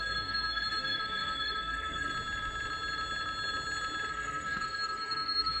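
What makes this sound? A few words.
crossing bell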